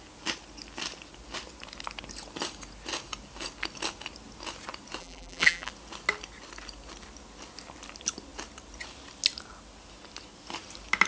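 Close-miked mouth sounds of eating yogurt off a spoon: irregular wet clicks and lip smacks. Near the end a short scraping as the spoon scoops in the plastic cup.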